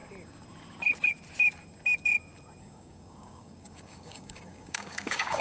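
Teal calls: five short, high whistled peeps in quick succession. Near the end come rustling and handling noises.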